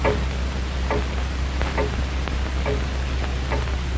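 A clock ticking steadily, a little faster than once a second, each tick with a short ringing note, over a steady low hum.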